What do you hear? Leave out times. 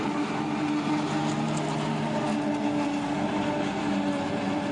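Massey Ferguson tractor engine running steadily under load, driving a forage harvester that chops standing maize and blows the silage into a trailer.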